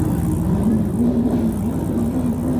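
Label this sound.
car engine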